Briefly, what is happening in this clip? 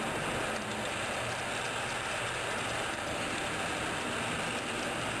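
HO-scale model passenger train running along the layout's track.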